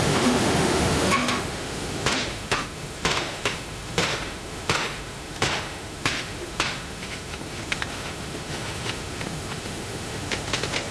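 A metal tin being struck open with a hand tool: a series of sharp metal knocks, about one or two a second, then a quicker cluster of taps about ten and a half seconds in and a few more near the end.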